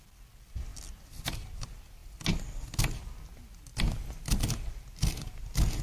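Small kitchen knife slicing green garlic on a wooden cutting board: a series of sharp taps of the blade on the board, the firmer ones about every half-second, starting about half a second in.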